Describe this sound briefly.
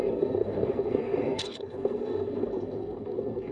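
Off-road buggy driving on a rough dirt track.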